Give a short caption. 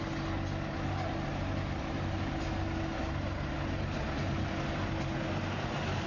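Scania Next Gen truck's V8 diesel engine running steadily at low revs as the truck drives slowly past, with a steady hum over the low engine note.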